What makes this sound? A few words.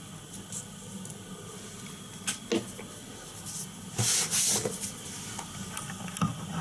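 fly tying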